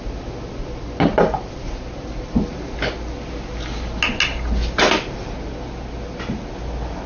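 Several small, sharp clicks and light taps from a metal watch case and its crystal being handled, spread unevenly over otherwise near silence.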